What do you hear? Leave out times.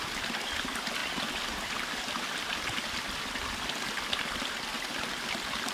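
Freshwater spring water flowing steadily over rocks into a rock pool, a continuous burbling trickle with faint droplet ticks.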